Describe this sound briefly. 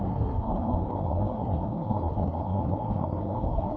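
Steady road and engine noise of a car being driven.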